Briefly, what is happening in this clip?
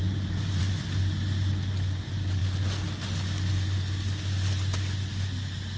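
Forest ambience: a steady high-pitched insect drone.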